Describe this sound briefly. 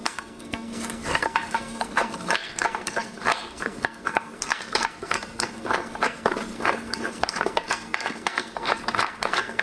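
Ratchet clicking rapidly and unevenly as a hex bit is worked back and forth to undo the 6 mm Allen bolt in the bottom of a motorcycle fork leg.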